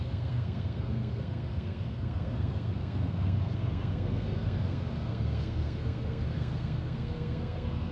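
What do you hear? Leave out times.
London double-decker bus heard from inside, its engine running with a steady low drone as it drives.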